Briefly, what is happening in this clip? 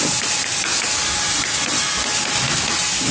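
Factory machinery ambience.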